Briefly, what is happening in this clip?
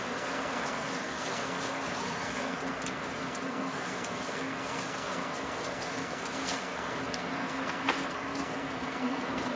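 Straw fire burning and crackling.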